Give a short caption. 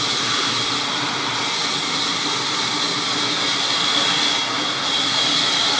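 Sawmill band saw cutting through a red mahogany slab: a steady, high whining hiss of the blade in the wood.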